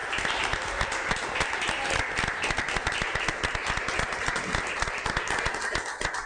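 Applause from a small roomful of people, many hands clapping together steadily, thinning to a few scattered claps near the end.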